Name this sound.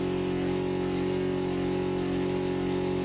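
car engine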